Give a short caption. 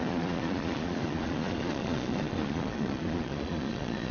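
Freight train of tank cars rolling past close by.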